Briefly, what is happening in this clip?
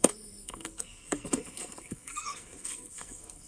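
Yamaha FZS seat lock being released and the seat unlatched and lifted off: a few sharp clicks and knocks of plastic and metal.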